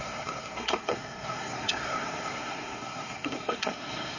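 Steady outdoor background noise broken by several short, sharp clicks or knocks: two about a second in, one near two seconds, and a small cluster near the end.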